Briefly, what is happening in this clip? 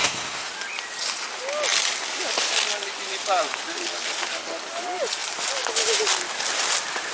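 Leaves and undergrowth rustling and swishing in irregular bursts as someone pushes through dense vegetation, with faint voices in the distance.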